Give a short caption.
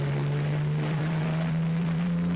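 Stage 2 tuned Porsche 911 (992) Carrera S 3.0 twin-turbo flat-six with an Akrapovic exhaust and its petrol particulate filter deleted, running on a chassis dyno.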